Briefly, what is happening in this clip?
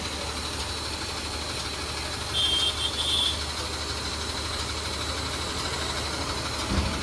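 Tata dumper truck's diesel engine running steadily with the tipper body raised after tipping sand.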